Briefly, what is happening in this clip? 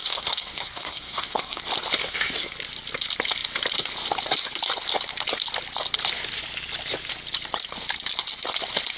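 Red deer moving and lying in a mud wallow.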